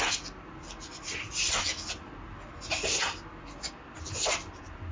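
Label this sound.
rubbing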